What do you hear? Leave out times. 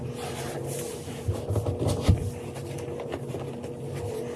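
Soft rustling and scattered light taps of hands pulling on and adjusting a pair of high-top basketball sneakers, over a steady low hum.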